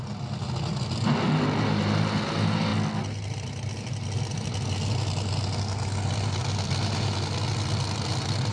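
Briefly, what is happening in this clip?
Top Fuel dragsters' supercharged nitromethane V8 engines.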